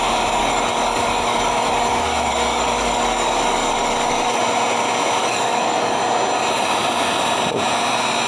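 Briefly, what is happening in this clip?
Heat gun running steadily, an even rush of blown air with a steady motor whine.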